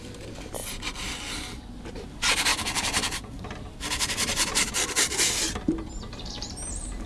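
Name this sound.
pizza peel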